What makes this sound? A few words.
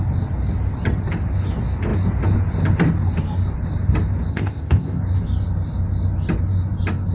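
chicken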